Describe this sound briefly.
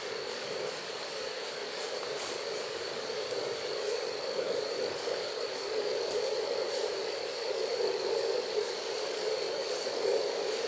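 Insects calling: a steady high drone with a quick, regular run of high clicking pulses.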